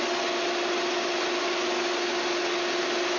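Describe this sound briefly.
Euromac CNC turret punch press and its load/unload system running: a steady machine hum under a broad hiss.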